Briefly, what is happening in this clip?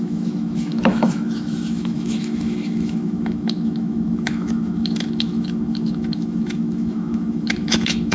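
Small clicks and scrapes of plastic and metal parts being handled as a Traxxas Slash transmission is reassembled by hand, its shims and gears fitted back into the gear case.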